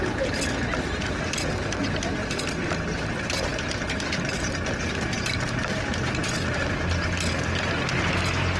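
Scattered wooden clacks from a hand-worked narrow-strip weaving loom over a steady engine hum, with the hum swelling near the end.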